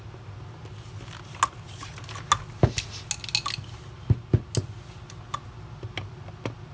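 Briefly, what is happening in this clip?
Hands fitting plastic parts and small fittings of a Dyson DC40 vacuum's ball assembly: scattered clicks and taps of plastic and metal.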